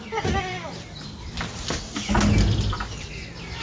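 A calf in the pen calling with a short bleat-like bawl about two and a half seconds in, after a fainter call near the start.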